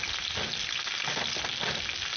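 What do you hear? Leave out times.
Starch-coated fluke pieces sizzling and crackling steadily in hot oil in a frying pan.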